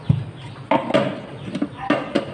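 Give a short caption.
A Meenakshi & Meenakshi mixer grinder's small steel jar clatters into place with its lid.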